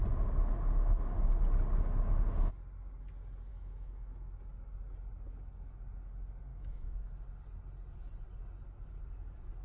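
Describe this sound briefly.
Porsche Cayenne SUV driving.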